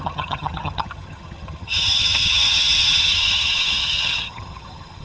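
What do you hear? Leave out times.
Scuba diver breathing through an open-circuit regulator underwater.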